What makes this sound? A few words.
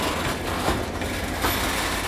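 freight train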